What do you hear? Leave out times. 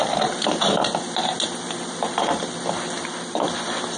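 Pit bull gnawing a hard chew bone: irregular clicks and crunches of teeth biting and scraping on it.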